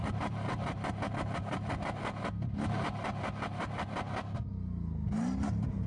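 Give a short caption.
Naturally aspirated Mercedes M113 V8 in a W124 E500, heard from its twin tailpipes, revved again and again from idle in short throttle blips.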